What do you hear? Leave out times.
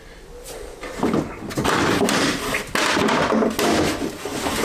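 Front wheel arch liner of a BMW E30 being worked loose and pulled out of the wheel well.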